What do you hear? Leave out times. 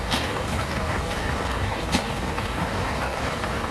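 Prawn ramen broth boiling hard in a small aluminium pot on a gas burner.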